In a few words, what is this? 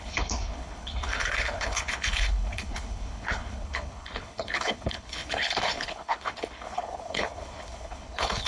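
birds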